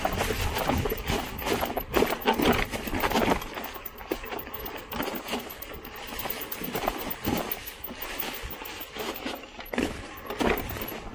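Mountain bike tyres rolling over a trail thick with dry fallen leaves: irregular crunching and rustling, with sharp clicks and rattles from the bike as it goes over the bumps.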